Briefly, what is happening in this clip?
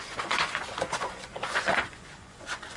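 Paper cover and pages of a picture book rustling as the book is opened and handled, in a string of short rustles.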